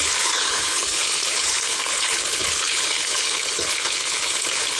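Mutton and onions sizzling in hot oil in an electric pressure cooker's pot on sauté mode, stirred with a spatula. There is a steady frying hiss, with a few clicks and scrapes of the spatula against the pot, most clearly about half a second in and again about three and a half seconds in.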